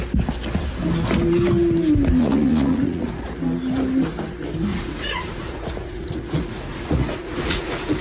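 Young French bulldog puppies, about three weeks old, whining and squeaking as they scuffle, with a sharp knock right at the start.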